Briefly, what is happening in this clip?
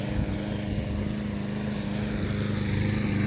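Small petrol engines of a walk-behind lawn mower and a brush cutter running steadily under load while cutting grass.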